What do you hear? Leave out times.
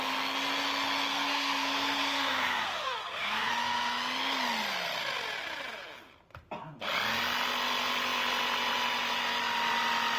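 Corded electric drill boring into a plastered wall, its motor whining steadily.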